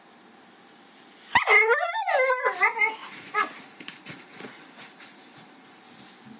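Husky-type dog giving a sudden, loud run of several short barks and yowls with a wavering pitch about one and a half seconds in, lasting about a second and a half. A few knocks and scrabbling sounds follow as it leaps off a leather sofa.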